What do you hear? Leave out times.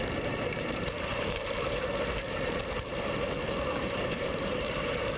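Steady rush of wind and road noise on a vehicle-mounted camera's microphone, over a constant engine drone, while riding a winding mountain road.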